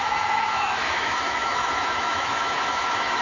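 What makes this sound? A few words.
heat gun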